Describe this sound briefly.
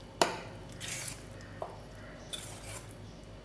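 Steel spoon stirring thick, wet semolina batter in a stainless steel bowl: a handful of separate scraping strokes.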